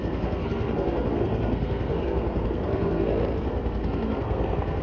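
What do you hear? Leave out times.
Bell 205 helicopter hovering just above the pad.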